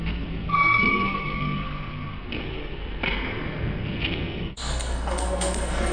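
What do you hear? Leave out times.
Table tennis balls clicking off rubber paddles and bouncing on the tables, irregular sharp taps in a large echoing hall, with people's voices in the background.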